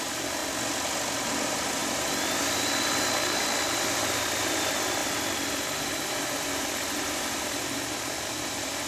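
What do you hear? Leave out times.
The airship's Rotax 912 four-cylinder propeller engines idling steadily on a ground run.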